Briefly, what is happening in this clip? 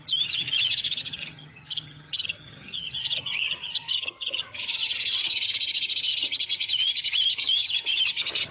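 Pancawarna bird calling.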